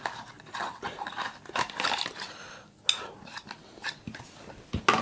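Small cardboard box being torn open by its pull strip and the cable inside unpacked by hand: irregular rustling and scraping with small clicks, and a sharper knock near the end.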